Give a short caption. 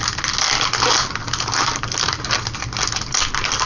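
Foil trading-card pack wrapper crinkling and tearing as it is opened by hand, an irregular run of sharp crackles and short rustles.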